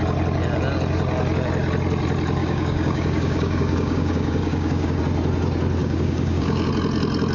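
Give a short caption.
Chevy Silverado pickup engine idling steadily.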